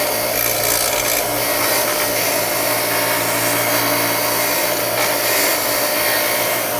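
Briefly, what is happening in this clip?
6-inch bench grinder running, its wire wheel scrubbing rust off a steel brake caliper slider pin held in pliers.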